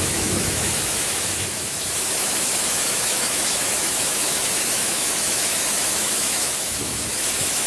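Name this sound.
rain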